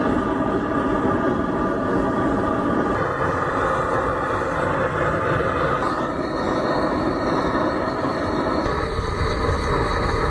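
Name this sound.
gas torch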